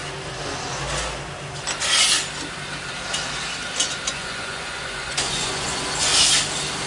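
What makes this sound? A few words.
lathe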